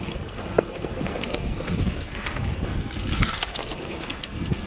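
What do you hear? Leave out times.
Full-suspension mountain bike rolling over a rocky, rooty forest trail: a steady low rumble of wind on the microphone and tyres on the ground, with scattered clicks and rattles from the bike as it hits rock and roots.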